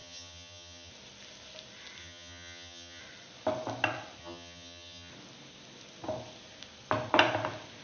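Whole cumin seeds sizzling in hot mustard oil in a non-stick frying pan, a faint steady fizz of seeds tempering in the oil. A few short clatters break in around three and a half, six and seven seconds in, the last the loudest.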